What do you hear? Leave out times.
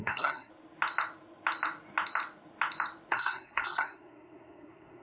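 Hobby RC battery charger beeping at each button press as its program menu is stepped through.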